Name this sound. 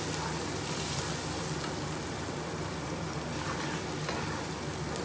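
frying food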